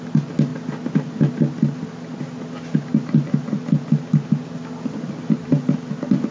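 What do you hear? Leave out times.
Hands patting and pressing play dough flat on a wooden table.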